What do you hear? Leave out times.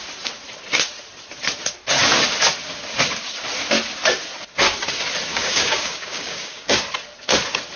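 Bamboo poles being dragged and handled through dry forest undergrowth: dry leaves and stems crackle and rustle, with many irregular sharp knocks and snaps.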